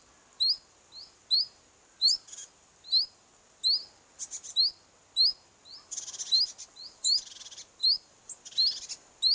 WLD Montgomeryshire Canal Birdsong
WLD, World Listening Day, Montgomershire Canal, Birdsong